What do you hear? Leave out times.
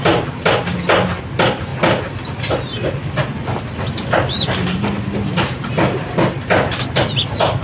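Pigeon squabs squeaking in rapid, repeated short cheeps while being handled for leg-ringing. The cheeps come in bursts.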